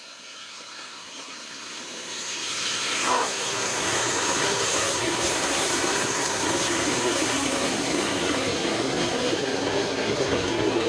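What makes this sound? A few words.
freight train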